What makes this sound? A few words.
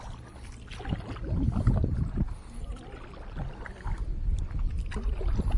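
kayak paddle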